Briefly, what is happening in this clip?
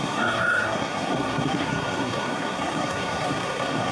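Cat 420F backhoe loader's four-cylinder diesel engine running steadily while the backhoe boom and stabilizer leg are worked hydraulically, with a few clunks along the way.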